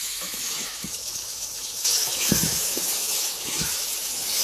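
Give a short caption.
Green peas sizzling in hot oil and tomato-onion masala in a metal pan while a wooden spatula stirs them.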